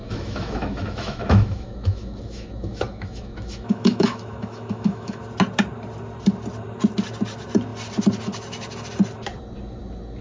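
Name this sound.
pastry brush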